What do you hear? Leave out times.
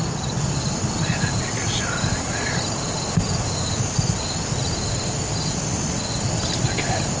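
Steady insect chorus: a continuous high trill with a lower, evenly pulsing chirp under it, over low rumbling handling noise.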